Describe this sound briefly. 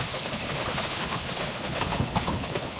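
Container flat wagons of a freight train rolling past at close range, wheels clattering rhythmically over the rail joints with thin, high-pitched wheel squeal on and off.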